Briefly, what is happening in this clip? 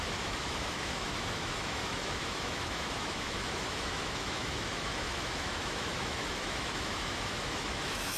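Steady hiss of running water.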